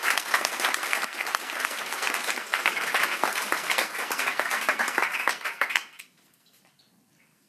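An audience applauding, many hands clapping at once, which fades out about five and a half seconds in.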